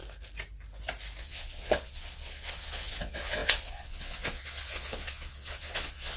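Paper and packaging wrapping rustling and crinkling as items are handled in and out of a cardboard box, with a few light taps, the sharpest about three and a half seconds in.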